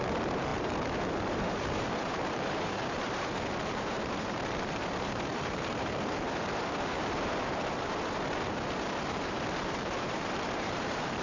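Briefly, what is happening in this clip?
Steady rushing noise on the audio feed of a gliding FPV model plane, with no motor tone in it.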